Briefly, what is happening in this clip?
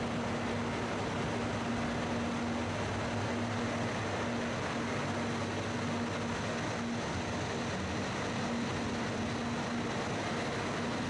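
E956 ALFA-X Shinkansen test train pulling away from a platform.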